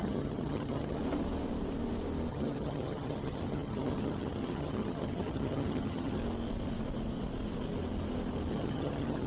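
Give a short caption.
Briggs & Stratton LO206 kart engine, a 206 cc single-cylinder four-stroke, running hard at racing speed, heard onboard the kart. It is loud and steady, its pitch wavering slightly.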